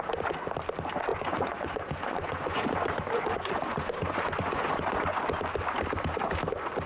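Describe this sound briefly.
Horse's hooves galloping: a fast, continuous clatter of hoofbeats.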